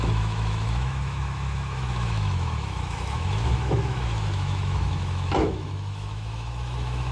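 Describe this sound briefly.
Diesel engines of a dump truck and a small crawler bulldozer running, the engine note rising and falling as they work.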